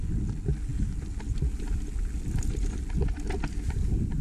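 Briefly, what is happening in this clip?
Mountain bike riding down a rocky dirt singletrack: a steady, heavy low rumble from the tyres on the trail and wind on the microphone.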